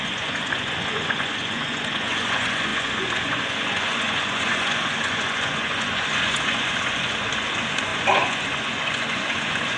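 Raw chicken pieces sizzling in hot oil with fried ginger-garlic paste in a karahi: a steady sizzle with light pops, and a short louder sound about eight seconds in.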